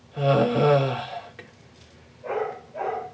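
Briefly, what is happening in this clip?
A dog barking in short runs of three to five barks.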